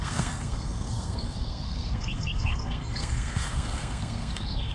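Outdoor ambience over a lawn: a steady low rumble and a few soft clicks, with a short run of faint high chirps a little under halfway through, the kind a small bird makes.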